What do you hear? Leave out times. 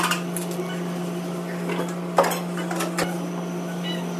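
Kitchen background: a steady low hum with scattered sharp clinks and knocks of dishes and utensils.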